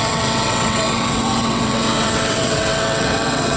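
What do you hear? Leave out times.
Nitro-fuelled radio-controlled model helicopter in flight: its small glow engine and rotor make a steady, high-pitched whine.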